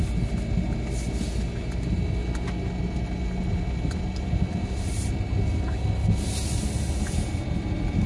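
A vehicle driving slowly over a rough dirt track, heard from inside the cabin: a steady low rumble with scattered knocks and rattles and a few brief hisses.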